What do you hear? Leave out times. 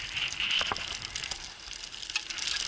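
Mountain bike riding fast on a dirt forest track: tyres crunching over gravel and dry leaves, with constant rattling and clicking from the bike over bumps.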